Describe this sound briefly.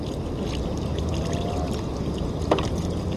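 Water from a hose running and splashing onto a fish-cleaning board.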